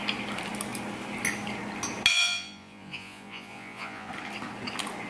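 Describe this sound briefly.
Close-up eating sounds: a metal fork clinking and scraping on a plate of macaroni and cheese, with chewing and mouth noises as small irregular clicks.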